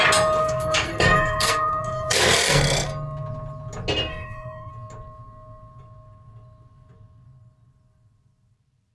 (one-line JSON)
{"title": "Kimberley Park, Falmouth, Cornwall, UK - Submarine Park Installation", "date": "2014-02-26 17:01:00", "description": "Really cool sounding interactive art installation in Kimberly Park called 'The Sub' it looked like it was made of parts from an old submarine.\nZoom H6n XY", "latitude": "50.15", "longitude": "-5.08", "timezone": "Europe/London"}